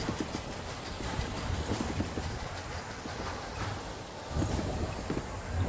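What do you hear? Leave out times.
Primeval Whirl spinning coaster car rumbling and clattering along its steel track, the rumble surging louder in waves with scattered sharp clicks and rattles.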